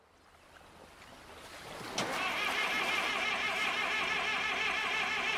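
Excavator engine starting: the sound swells up out of silence over about two seconds, then a sharp click, after which the engine runs steadily.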